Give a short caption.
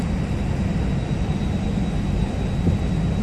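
Steady low rumble inside the cabin of an Airbus airliner standing at the gate, with a couple of faint clicks.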